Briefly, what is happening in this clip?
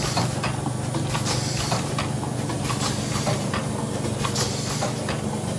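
QM CRTD 01 automatic cosmetic-pouch filling and sealing machine running through its cycle.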